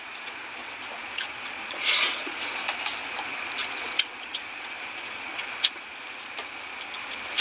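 A person eating noodles and shrimp with his hand: sharp mouth clicks and smacks from chewing, one every second or two, with a short hissing slurp or breath about one and a half seconds in.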